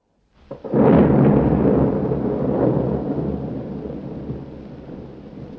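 Large explosion of a WWII V2 rocket: a short crack, then the main blast about a second in, followed by a long rumble that slowly fades.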